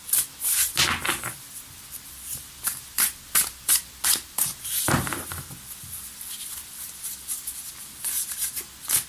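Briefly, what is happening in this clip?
A deck of tarot cards being shuffled and handled by hand, giving a scattered run of crisp card clicks and rustles with short pauses between them.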